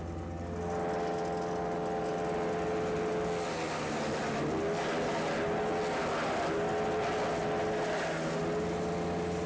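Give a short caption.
The 13.5 hp Briggs & Stratton engine of a Range Road RR400 wood chipper runs with its pitch dipping and wavering.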